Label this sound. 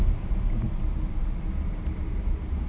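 background noise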